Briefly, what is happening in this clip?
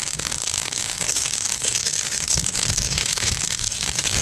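Wildland fire crackling and popping in a rapid, continuous stream of sharp snaps as flames burn through dry brush and shrubs.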